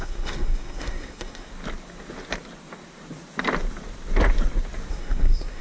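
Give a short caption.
Boots stepping over loose limestone scree.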